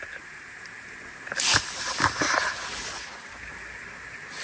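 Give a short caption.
Footsteps scuffing and crunching on a debris-strewn concrete floor.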